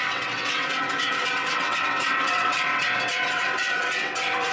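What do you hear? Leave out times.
Many large cowbells hung on heifers, clanging and ringing together as the herd walks: a continuous jangle of overlapping bell tones.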